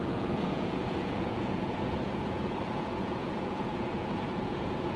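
Steady road noise inside a moving car at highway speed: tyre, wind and engine sound blending into an even rumble.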